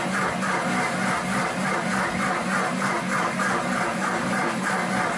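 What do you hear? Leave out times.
Pampered Chef Deluxe Cooking Blender running a one-minute smoothie blend.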